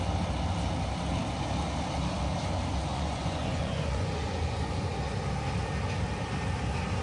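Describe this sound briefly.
John Deere combine harvester running steadily while cutting paddy, its engine and machinery making a continuous drone.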